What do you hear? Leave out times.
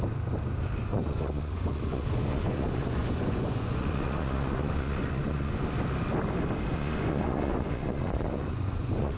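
Steady engine and road noise from a moving motorcycle, under heavy wind rumble on the microphone.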